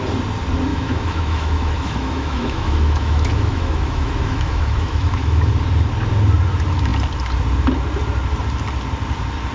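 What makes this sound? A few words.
stirring sauce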